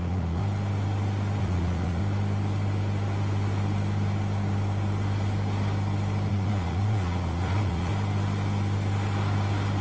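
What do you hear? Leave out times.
Hot air rework station blowing steadily while it heats a replacement MOSFET to reflow its solder: an even hiss over a steady low hum.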